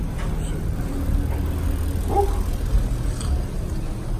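Steady low rumble of a cruise ship's interior, with a short faint tone about two and a half seconds in.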